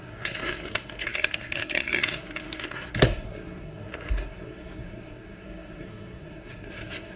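Thin plastic card sleeve crinkling and crackling as it is handled and a trading card is slid into it, with one sharp knock about three seconds in and a softer thud a second later.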